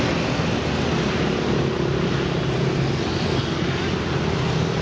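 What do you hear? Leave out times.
An engine running steadily with a low hum, heard over a wash of wind and water noise.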